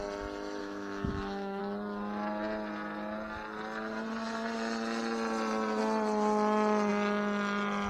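DA-120 twin-cylinder two-stroke gas engine and propeller of a large RC aerobatic plane running steadily in flight, heard from the ground as a distant, even drone. It swells louder and shifts slightly in pitch about two-thirds of the way through.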